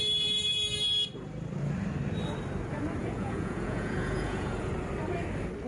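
A vehicle horn honks once for just over a second and cuts off sharply, then steady street traffic noise continues.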